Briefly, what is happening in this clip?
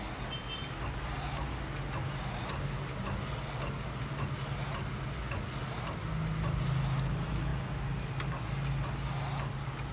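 Epson L1300 inkjet printer printing: the print-head carriage shuttles back and forth over a steady motor hum, with many short mechanical clicks from the paper feed and carriage.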